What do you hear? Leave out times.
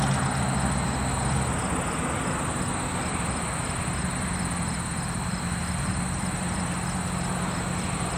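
Steady outdoor background noise with a low engine-like hum and a thin high insect trill.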